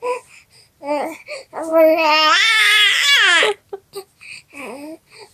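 Three-month-old baby babbling and cooing in short high-pitched bursts, with one longer, louder cry-like vocalization about one and a half seconds in.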